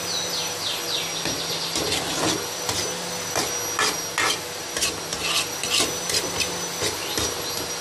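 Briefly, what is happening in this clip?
Metal spatula scraping and clinking against an aluminium wok while sardines and enoki mushrooms are stirred in sauce, in irregular knocks and scrapes. High repeated chirps sound in short clusters in the background.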